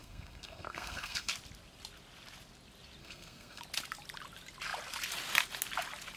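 Hands digging wet mud out of shallow water: water sloshing and trickling, with wet splashes that come in bursts about half a second in and again from about four and a half seconds in.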